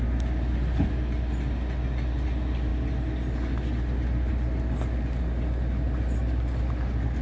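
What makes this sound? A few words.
truck engine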